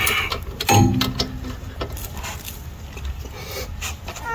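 A torque wrench clicks sharply on a brake caliper bolt as it reaches its set torque, about half a second in, the loudest sound, with a short metallic ring after it. Quieter tool handling follows, with a brief squeak near the end.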